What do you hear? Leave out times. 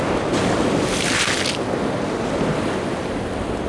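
Waves washing and breaking against a rock jetty, with wind buffeting the microphone.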